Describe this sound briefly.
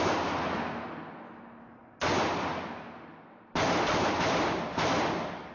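Smith & Wesson Model 915 9mm semi-automatic pistol firing about six shots, fitted with a 16 lb recoil spring. The shots come irregularly: one.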